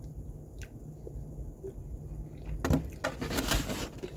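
Takeout food container and its paper wrapping being handled: about three seconds in, a short burst of crinkling and clicks.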